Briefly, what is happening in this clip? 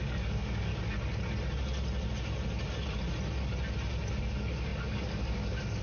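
Punni Grain Cruiser combine harvester running, a steady engine hum under a clicking mechanical rattle.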